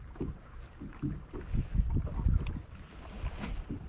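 Wind gusting on the microphone and water lapping against a fishing boat, heard as uneven low rumbles, with a few light clicks.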